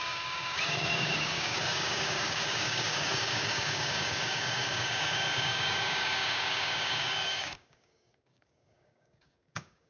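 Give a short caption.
DeWALT cordless drill boring holes through wall tile, in four runs with short pauses between them. The motor's whine steps up in pitch as it comes up to speed.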